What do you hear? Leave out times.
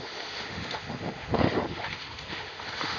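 Low-flying airplane's engine droning overhead.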